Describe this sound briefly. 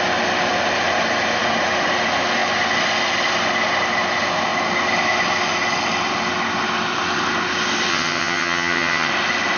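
Massey Ferguson 32 combine harvester working in winter barley.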